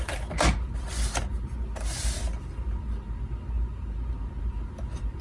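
A paper cutter chopping through card: one sharp snap of the blade coming down about half a second in, followed by a couple of brief soft rustles as the cut piece is handled.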